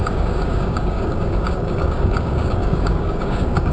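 Car engine idling, heard from inside the cabin, with the indicator relay clicking evenly about one and a half times a second.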